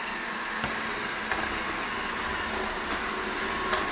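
Samsung robot vacuum running at the start of a cleaning run: a steady motor and suction whirr, with a few light clicks.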